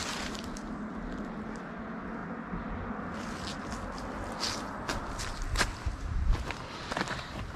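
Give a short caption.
Footsteps of a person walking on a dirt trail strewn with dry leaves: irregular short scuffs and crunches over a low steady rumble.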